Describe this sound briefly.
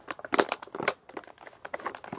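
Plastic action-figure packaging being crinkled, pulled and torn by hand, an irregular run of crackles and clicks.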